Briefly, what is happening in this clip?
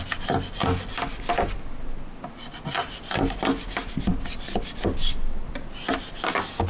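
Hand scraper pushed in repeated short strokes across a glued-up hardwood cutting-board panel, scraping off dried glue squeeze-out.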